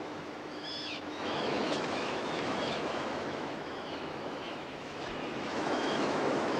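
Low surf washing onto a beach in even rushes that swell about one and a half seconds in and again near the end, with short high bird calls over it during the first few seconds.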